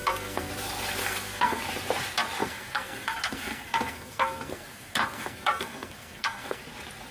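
A black spatula scraping and knocking against the side of a large metal pot as chicken pieces and onions are stirred. The strokes come as irregular sharp clanks, some with a brief metallic ring, over a faint steady sizzle of the chicken sautéing.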